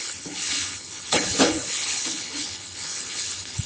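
Metal spatula scraping and stirring boiled green gram sundal with grated coconut in a metal kadai. A few louder scrapes come about one and a half seconds in.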